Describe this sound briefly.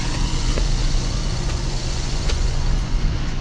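A steady low hum with scattered light clicks and cloth rustles, made as a person climbs out of a small car's driver's seat holding the phone.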